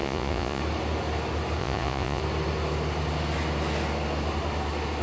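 Scania G440's inline-six diesel engine idling steadily, a low even hum with a fine rapid pulse.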